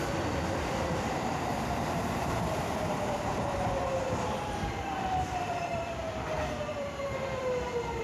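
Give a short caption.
JR West 207 series electric train moving past the platform over the rumble of wheels on rail.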